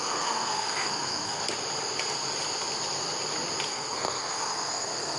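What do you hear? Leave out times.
Steady high-pitched chorus of insects.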